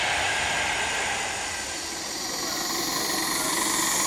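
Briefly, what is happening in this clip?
Steam hissing steadily.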